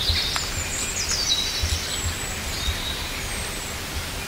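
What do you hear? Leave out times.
Several small birds chirping and calling, with short high chirps, trills and gliding notes overlapping throughout. Scattered soft low thumps sit underneath.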